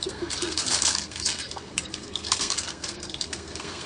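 Plastic candy packaging being handled: faint, irregular clicks and crackles, with a soft murmured voice in the first half second.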